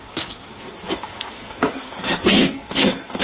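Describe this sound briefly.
A farrier's rasp being pushed in quick, rhythmic strokes across a horse's hoof wall, rasping away the flares on the sides. The strokes come in several runs with short pauses between them.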